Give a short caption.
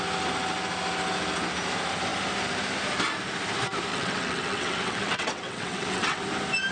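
Heavy diesel farm machinery (tractor and forage harvester engines) running steadily at silage work.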